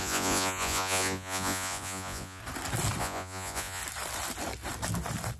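Tissue paper crinkling and rustling irregularly as scrunchies are pushed into a gift cup lined with it.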